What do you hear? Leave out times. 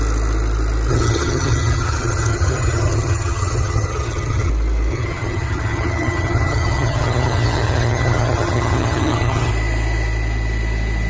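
Doosan 7/71 towable diesel air compressor running steadily.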